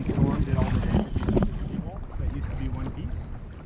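Wind rumbling on the microphone of a camera on a kayak's bow over open water, with faint talk in the first second and a half.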